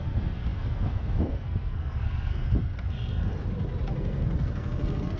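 Street traffic noise with a heavy, steady wind rumble on the microphone, as when riding through town. A faint rising engine tone comes in near the end.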